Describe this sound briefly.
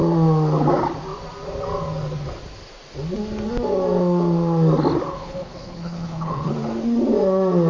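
At least two lions roaring over each other.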